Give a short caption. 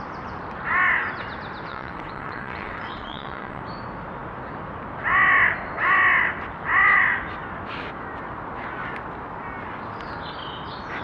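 A crow cawing.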